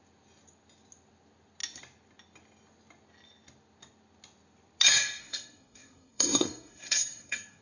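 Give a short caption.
Sharp metal-on-metal clinks and clatter of steel pieces on a steel workbench, with bursts of ringing hammer blows on a cold chisel cutting into a small transformer's copper winding and laminated steel core.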